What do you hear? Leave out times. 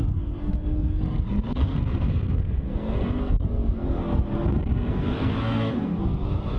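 Drag race: a big single-turbo Mitsubishi 3000GT VR4 and a Nissan GT-R accelerating hard off the line.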